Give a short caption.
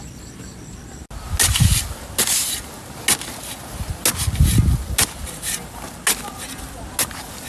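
Hand hoe chopping into dry, clumpy, stony soil.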